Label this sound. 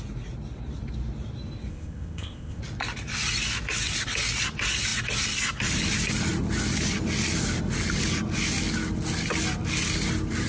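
abrasive rubbing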